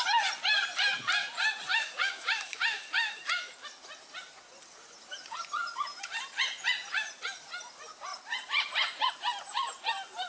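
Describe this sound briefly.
Young puppies whining and yipping.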